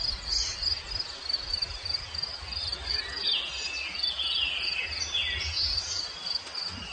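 Steady high-pitched insect trilling, with several short descending bird chirps in the middle, over a low rumble.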